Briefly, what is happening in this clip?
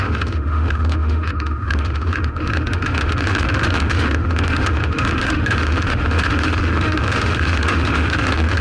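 Engine of a military armoured vehicle running steadily as it drives along a road: a loud, continuous low rumble.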